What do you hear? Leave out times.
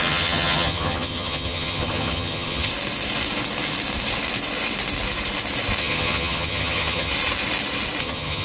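Welding arc from a Gama 1500 PFC inverter welder, crackling and hissing steadily as it burns.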